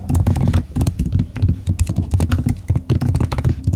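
Typing on a computer keyboard: a fast, irregular run of faint key clicks.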